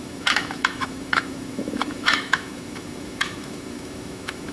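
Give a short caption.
Small plastic clicks and taps as a Samsung 860 EVO SSD's SATA connector is fitted into a white SATA-to-USB 3.0 adapter.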